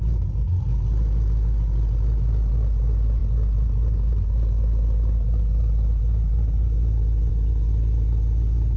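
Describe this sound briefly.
2010 Camaro SS's 6.2-litre V8 running at low speed as the car is manoeuvred at walking pace.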